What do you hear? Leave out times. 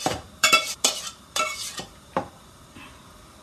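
A spoon stirring and knocking against a large plastic mixing bowl while a vegetable dressing is mixed by hand.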